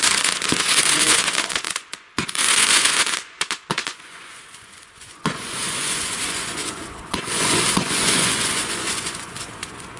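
Fire-pot firework battery firing: spark fountains hissing in several loud spurts, with sharp cracks and bangs scattered through, the biggest about two and a half, five and a half, seven and a half and eight seconds in.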